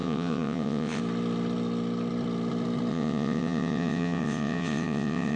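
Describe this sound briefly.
Portable fire pump engine running steadily.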